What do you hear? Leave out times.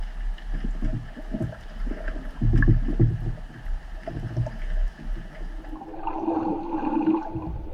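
Muffled underwater sound picked up through a camera's waterproof housing: low, irregular thumps and water swishing.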